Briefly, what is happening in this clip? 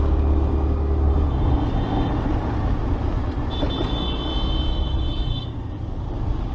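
Yamaha Street Rally motorcycle engine running at road speed, heard from the rider's seat with wind on the microphone.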